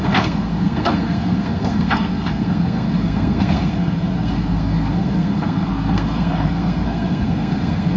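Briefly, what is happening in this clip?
JCB backhoe loader's diesel engine running steadily under load while its front bucket pushes and levels loose soil, with occasional short knocks from the machine at work.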